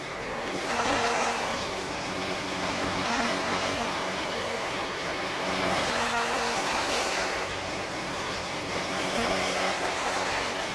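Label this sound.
sea waves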